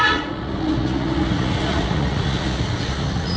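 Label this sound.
vehicle horn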